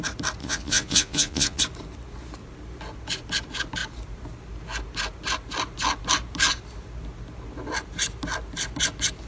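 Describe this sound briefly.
Steel wax-carving pick scratching detail into hard green jewellery carving wax.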